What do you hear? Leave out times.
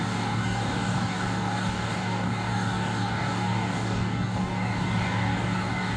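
Aerial ladder fire truck's engine running steadily to drive the ladder hydraulics as the ladder is raised and extended, a low drone with a steady high whine above it.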